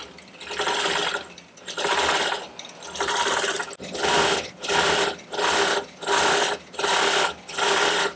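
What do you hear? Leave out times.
Computer-guided longarm quilting machine stitching a Greek key pattern.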